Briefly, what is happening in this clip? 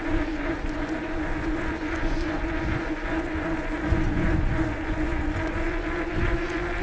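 Fat-bike tyres humming on a snowy road: one steady droning tone whose pitch rises slowly as the bike gathers speed, over a low rumble of wind on the microphone.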